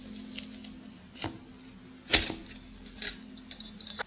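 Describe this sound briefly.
A few sharp knocks and clinks, the first the loudest, as a metal tart pan is handled: lifted off a wire cooling rack, set on an upright drinking glass to free the tart, and the tart set down on a plastic cutting board.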